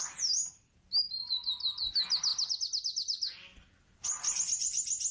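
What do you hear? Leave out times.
Purple-throated sunbird singing.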